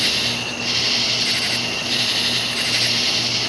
Soundscapes > Nature
Raleigh Suburbs
High quality recording of a typical Raleigh night. Hot, humid summer evening, with the distant sounds of critters in the forest, and the gentle hum of a suburban air-conditioner in the background. Recorded with a Tascam DR-100mkii, processed in Pro Tools